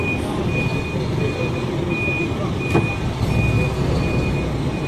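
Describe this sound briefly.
Articulated lorry reversing.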